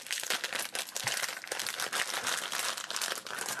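Foil blind-bag packet crinkling and crackling as hands work it open and pull out the keyring figure, a dense run of irregular crackles.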